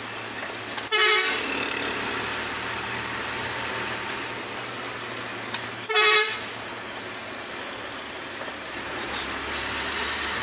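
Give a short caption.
Hino FB truck's diesel engine running steadily with road noise while driving, heard from inside the cab.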